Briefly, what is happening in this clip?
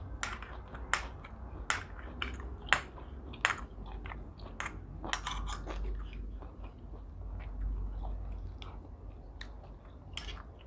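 Close-miked chewing and mouth sounds of someone eating steamed scallops with vermicelli, with many irregular short clicks over a steady low hum.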